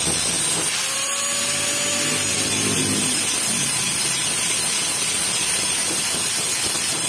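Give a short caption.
Electric angle grinder with an abrasive disc grinding a steel knife blade: a steady, loud grinding hiss, part of grinding down an old blade for restoration.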